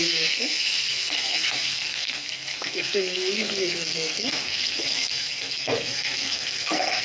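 Eggs frying in hot oil with turmeric, sizzling steadily, with short scrapes and taps of a utensil stirring them in the pan.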